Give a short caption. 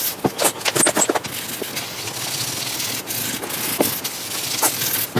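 Track rubber, an abrasive cleaning block, scrubbing back and forth along OO gauge model railway rails to clean glue off the railheads. It makes a faint scratchy rubbing broken by a few short, sharper scrapes and clicks.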